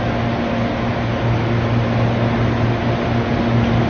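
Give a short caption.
CPTM electric commuter train approaching along the track and starting to pass close by.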